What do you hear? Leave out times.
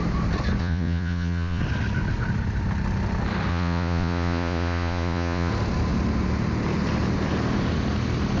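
Racing go-kart engine running hard at speed, heard loud and close from onboard the kart.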